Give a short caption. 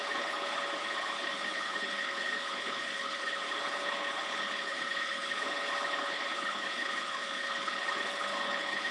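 Pillar drill's motor running with a steady whine as its bit bores slowly into a thick metal block held in a vise.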